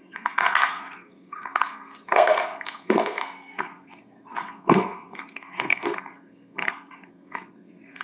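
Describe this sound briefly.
Slate pencil being bitten and chewed, a run of irregular, crisp crunches close to the microphone.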